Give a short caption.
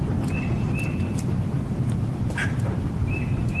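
Fox squirrel barking.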